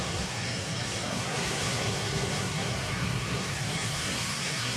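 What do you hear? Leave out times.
Steam tank locomotive and its coaches running into a station platform, the sound building as it nears.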